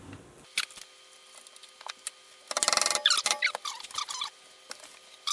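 Power cord being handled and pressed into cable holders on a table board: a click about half a second in, then scraping and squeaky rubbing around two and a half seconds in and again briefly near the end.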